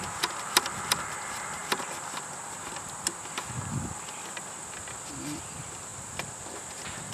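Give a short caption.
A steady high-pitched insect chorus, with scattered light clicks and taps as a cable and its plastic nut are worked into a gate opener's control box.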